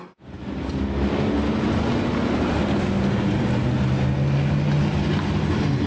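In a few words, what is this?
car engine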